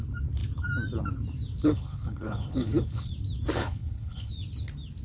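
Domestic chickens clucking, with strings of short, high, falling peeps repeating several times a second. Two sharp clicks stand out, about two and four seconds in.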